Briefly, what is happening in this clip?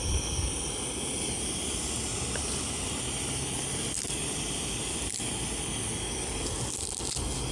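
Fresh cleavers (goosegrass) stems being handled and pulled apart by hand.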